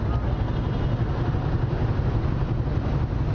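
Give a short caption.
Suzuki Raider 150R single-cylinder motorcycle engine running at low speed in slow, congested traffic, under a steady low rumble of surrounding vehicles.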